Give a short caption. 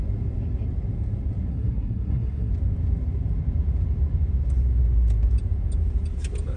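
Car interior road noise while driving.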